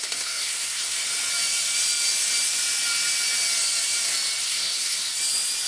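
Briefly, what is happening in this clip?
Angle grinder with a 100-grit sanding disc running and sanding a wooden picture frame, its high whine dipping and recovering as the disc is pressed onto the wood, over a steady rasping hiss.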